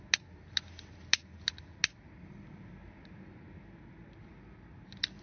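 A pipe being relit with a lighter: a series of short, sharp clicks, about six in the first two seconds and one more near the end, from the lighter and the puffing on the pipe stem, over a steady low hum.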